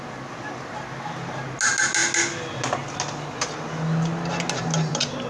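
Light kitchen clatter: a quick cluster of four or five sharp clicks and taps about one and a half seconds in, then a few scattered lighter taps.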